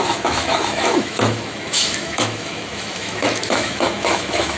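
A steel spoon stirring thick batter in a dish: a soft wet scraping, with several sharp clinks at uneven intervals as the spoon strikes the dish.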